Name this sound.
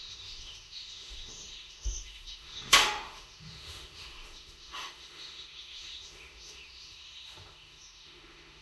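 bird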